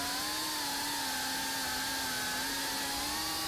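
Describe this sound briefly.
GEPRC FPV quadcopter's brushless motors and propellers whining loudly, heard through the onboard camera.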